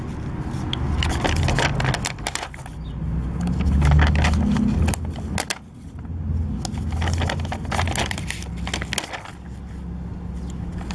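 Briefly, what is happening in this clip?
Puffy plastic stickers being peeled off their backing sheet and pressed onto paper right at the microphone: crackling, clicking and scraping of the plastic sheet.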